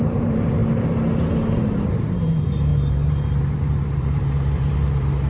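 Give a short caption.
SANY crawler excavator's diesel engine idling.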